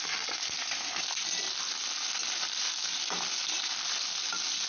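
Chopped capsicum, onion and whole spices sizzling in hot mustard oil in a metal kadai, a steady frying hiss. A metal spatula scrapes and taps against the pan a few times as they are stirred.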